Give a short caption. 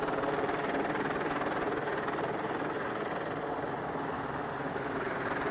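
Helicopter flying low overhead, its rotor and engine running steadily.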